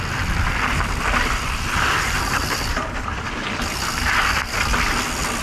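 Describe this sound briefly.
Canyon Strive mountain bike being ridden fast downhill: steady wind buffeting on the microphone with tyre noise, broken by frequent knocks and rattles from bumps and landings.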